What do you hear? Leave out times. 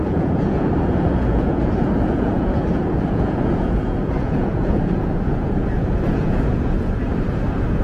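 Steady, loud low rumble of downtown city noise from passing vehicles, holding even throughout, with a couple of faint brief clicks.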